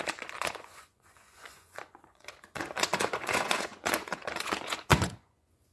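Soft plastic pouch of wood-furniture wipes crinkling in the hands as a wipe is pulled out, in two spells of rustling, with a single thump near the end.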